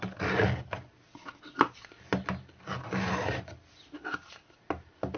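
MDF drawers sliding into the slots of a wooden MDF storage unit: wood scraping against wood in three drawn-out rubs, with a few light knocks as the drawers meet the frame.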